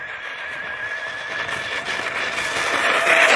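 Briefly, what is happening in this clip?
Traxxas Stampede VXL RC truck's brushless electric motor and drivetrain whining at speed, the high whine wavering in pitch with the throttle.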